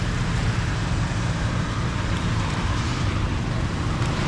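Street traffic running steadily: a continuous low rumble of passing motor vehicles.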